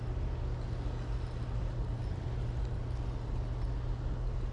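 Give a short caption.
Steady low wind rumble buffeting the camera's microphone.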